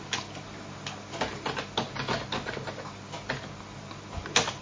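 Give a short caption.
Computer keyboard typing in irregular runs of keystrokes with short pauses, a few keys struck harder than the rest, over a steady low hum.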